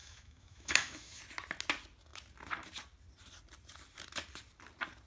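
Paper pages of a hardcover picture book rustling and crinkling under a small child's hands, a string of short scattered rustles with a sharper one about half a second in.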